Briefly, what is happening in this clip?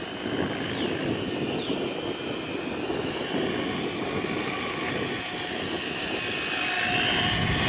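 Align T-Rex 760 electric RC helicopter in flight: a whining motor and rotor tone that rises and falls in pitch as it manoeuvres, with gusts of wind rumbling on the microphone.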